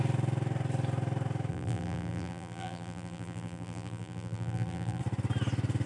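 Small motorcycle engine running at low speed with a steady, fast pulsing note; it eases off about two and a half seconds in and picks up again about two seconds later.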